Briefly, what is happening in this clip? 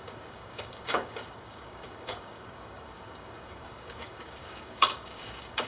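Scattered light clicks and knocks of hands handling parts and a hand tool in a car's engine bay.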